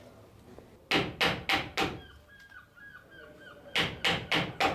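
Hammer driving a wooden-handled chisel into a laminated wooden boat stem: two runs of four sharp blows, about three a second, the first starting about a second in and the second near the end.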